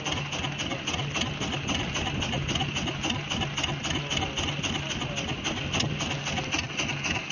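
Small fishing boat's engine idling steadily with a rapid, even beat.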